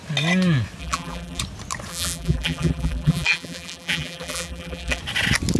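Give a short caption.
Close-up eating sounds: roasted duck meat being pulled apart by hand and chewed, with wet mouth clicks and smacks throughout.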